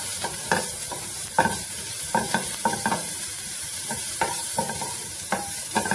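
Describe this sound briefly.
Sliced onions and chilli flakes sizzling in hot oil in a nonstick pan, with a wooden spatula stirring them in irregular scrapes and taps against the pan.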